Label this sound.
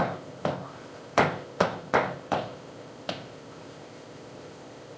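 stylus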